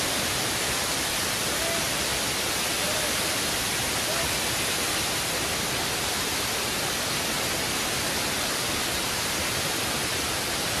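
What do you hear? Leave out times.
Waterfall.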